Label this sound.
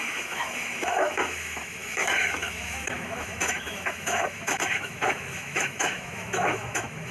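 spatula and pan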